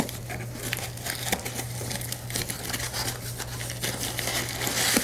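Cardboard shipping box being opened by hand: the taped flaps and packing tape crinkle and rustle, with many small clicks as a hand rummages inside, the rustling growing denser near the end.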